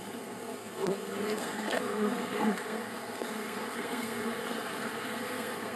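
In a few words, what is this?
honeybee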